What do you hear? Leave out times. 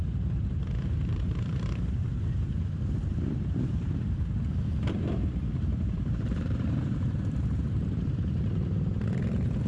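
ATV engine running continuously.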